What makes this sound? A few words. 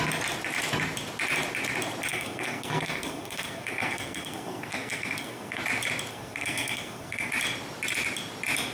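tension dial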